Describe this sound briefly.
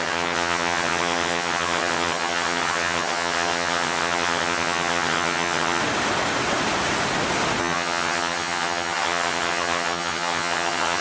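Waterfall in flood.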